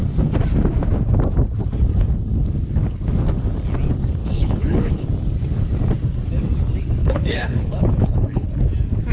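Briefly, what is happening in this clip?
Wind buffeting the microphone in a steady, fluctuating low rumble, with faint voices now and then.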